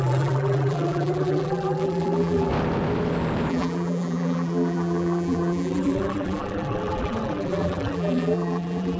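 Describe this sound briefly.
Honda Ridgeline Baja race truck's engine heard from inside the cockpit. It sits at a low, steady speed.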